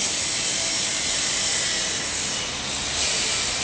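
Abrasive chop saw cutting through a metal bar, its spinning cut-off disc grinding steadily with a strong high-pitched rasp.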